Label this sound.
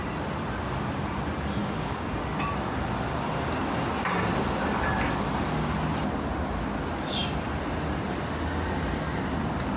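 weight machine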